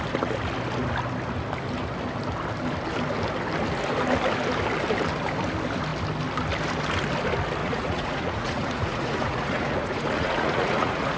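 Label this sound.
water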